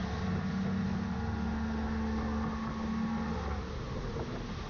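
Outboard motor of a speedboat running steadily at speed, with the rush of the churning wake and wind. The engine note lets up a little about three and a half seconds in.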